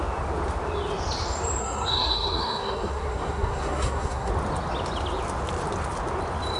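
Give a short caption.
Woodland birds calling over a steady outdoor rush: a low call repeating throughout.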